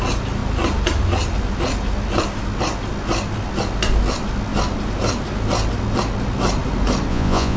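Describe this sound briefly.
Large tailor's shears cutting through cloth on a table.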